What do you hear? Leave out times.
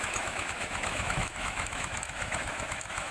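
Single-cylinder Peter diesel engine running steadily, with a quick, even exhaust beat, as it drives a belt-driven tube well pump. Water splashes from the outlet pipe into the tank underneath.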